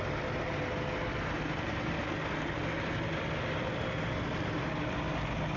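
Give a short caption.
Diesel engine of a log-laden logging truck running under load as it climbs a dirt track, a steady drone throughout. A few short sharp clicks stand out over it.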